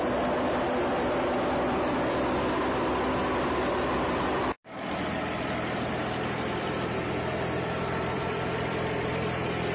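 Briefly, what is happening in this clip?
Tractor-powered wheat thresher running.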